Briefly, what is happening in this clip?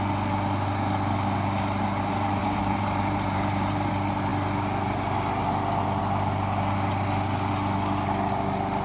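Petrol engine of a Craftsman rear-bag walk-behind lawn mower, converted to remote control, running steadily with a low, even hum.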